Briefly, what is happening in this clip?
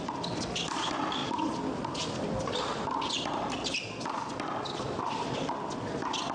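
One-wall handball rally: the small rubber ball is struck by hand, hitting the concrete wall and bouncing on the court in a run of sharp, irregular smacks, over the players' running footsteps and shoe scuffs.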